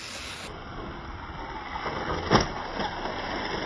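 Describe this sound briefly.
Toy RC rock crawler's small electric motor running and its rubber tyres rolling on concrete.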